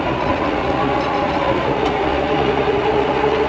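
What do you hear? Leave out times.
Cat grade-control bulldozer heard from inside the cab, working under load. Its pitched drone rises and falls slowly as the load changes.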